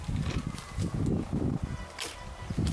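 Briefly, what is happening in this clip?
Hand pruning shears cutting twigs and branches on an apricot tree: a series of sharp snips scattered through.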